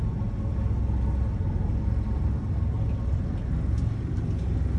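Boat engine running steadily under way, a low even rumble with a light hiss of water and wind over it.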